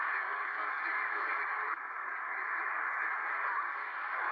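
Received audio from a Cherokee CBS-1000 CB base station: a steady band of static hiss with faint, unclear voices in it, dropping slightly in level about two seconds in.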